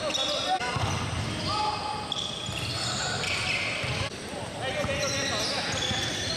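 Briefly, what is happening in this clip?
Basketball being dribbled and bounced on a hardwood gym floor, the thuds echoing in a large hall, with players' voices calling out and occasional high sneaker squeaks.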